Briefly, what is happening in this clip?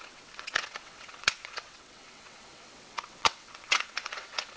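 A plastic 3x3 Rubik's Cube being turned fast by hand, its layers clicking and clacking in quick runs of turns.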